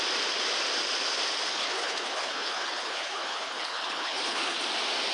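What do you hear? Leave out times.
Sea surf washing up and back over a pebble beach.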